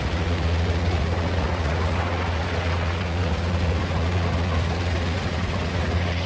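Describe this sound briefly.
Steady din of heavy machinery: a Kobelco hydraulic excavator's diesel engine and a stone crushing/screening plant running together, with a constant low hum.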